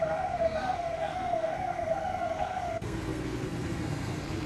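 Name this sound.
siren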